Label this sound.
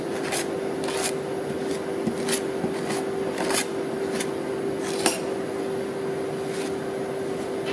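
spatula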